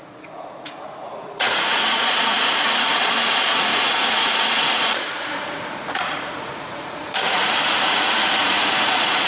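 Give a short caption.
WMW BS 63 pillar drill with a multi-spindle drilling head running under power.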